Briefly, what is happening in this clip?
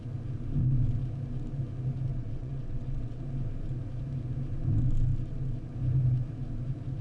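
Steady low road and engine rumble heard inside a car's cabin while driving on a motorway, with a few brief louder thumps.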